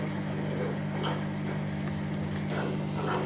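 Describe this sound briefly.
Aquarium pump and filter running with a steady low hum, while water bubbles and trickles with many small crackling ticks.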